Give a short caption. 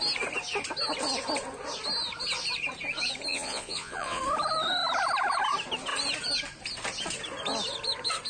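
A flock of chickens clucking as they feed, with many short high-pitched calls throughout.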